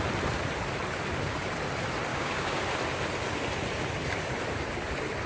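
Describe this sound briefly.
Small sea waves washing and splashing over shoreline rocks, a steady wash of surf.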